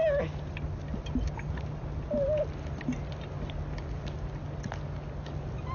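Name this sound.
dog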